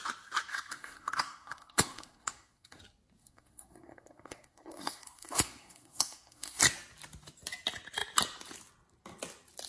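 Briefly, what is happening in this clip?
Hands squeezing a clear plastic mould and kneading soft modelling clay and slime. Irregular crinkly crackles and sharp clicks come in bursts.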